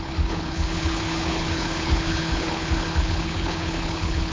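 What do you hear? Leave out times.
An engine idles steadily with low uneven knocks.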